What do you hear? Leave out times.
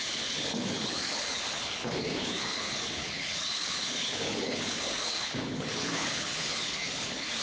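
Scaled model car's electric drive motor whining as the car drifts on a parquet floor under automatic control.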